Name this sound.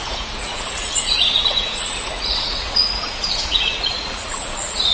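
bird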